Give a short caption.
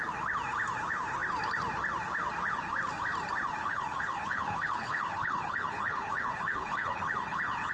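Emergency vehicle siren sounding continuously in a fast, even up-and-down warble.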